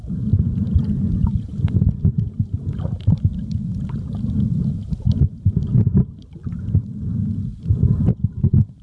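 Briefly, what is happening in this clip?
Muffled underwater rumble of water moving against a submerged camera.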